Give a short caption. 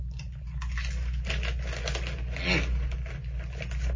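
A Doritos bag crinkling as a hand rummages in it for chips, mixed with the crunch of tortilla chips being chewed, all over a low steady hum.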